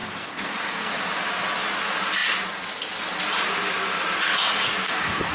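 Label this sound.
running water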